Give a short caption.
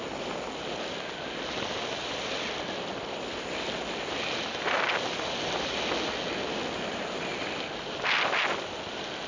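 Wind rushing over a helmet-mounted camera's microphone as a skier descends a spring snow slope.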